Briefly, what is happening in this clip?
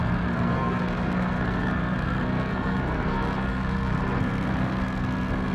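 Suzuki GSX-R150's single-cylinder engine running at a steady cruising speed, holding one even tone, mixed with wind rushing over the bike-mounted microphone.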